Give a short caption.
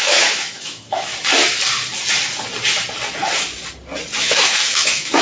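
Thin plastic air-cushion packing crinkling and rustling as it is handled and cut open with a knife, in several bursts with short pauses.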